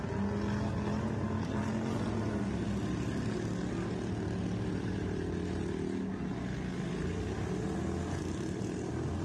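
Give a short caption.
Several lawn tractor engines running and revving together in a loud, continuous din as the tractors push against one another.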